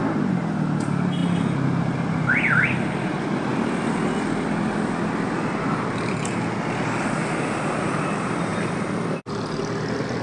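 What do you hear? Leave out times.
Traffic on a busy multi-lane road: buses, jeepneys and cars driving past with a steady wash of engine and tyre noise.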